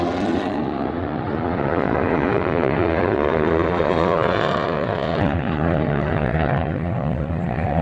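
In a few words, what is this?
jet aircraft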